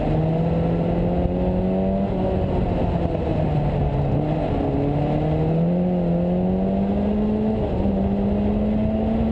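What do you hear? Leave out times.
Formula Ford single-seater's engine heard from on board during an autocross run.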